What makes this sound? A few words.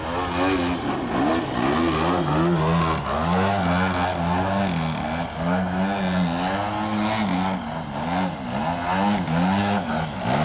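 model airplane engine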